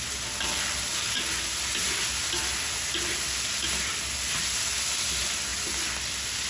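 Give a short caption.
Meat, chillies and salted mustard greens sizzling in a hot wok as a spatula stirs and tosses them, the spatula scraping and clicking against the wok at irregular intervals.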